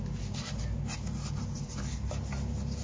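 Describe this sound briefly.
Crochet hook and T-shirt yarn rubbing and scratching as single crochet stitches are worked: a string of soft, scattered scratches over a steady low hum.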